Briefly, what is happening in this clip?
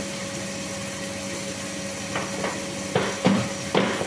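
A steady machine hum.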